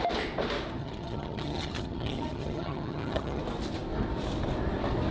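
Busy shop checkout ambience: indistinct background voices and a steady hum, with occasional short clicks and rustles of handling.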